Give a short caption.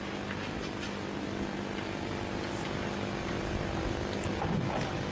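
Steady background hum and hiss of an indoor tournament hall with a seated audience.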